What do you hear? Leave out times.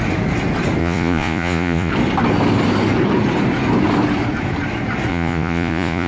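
Train of new Uganda Railways 98 class locomotives moving off and rolling past close by, its steel wheels running on the rails. The noise is loud and steady, strongest low down.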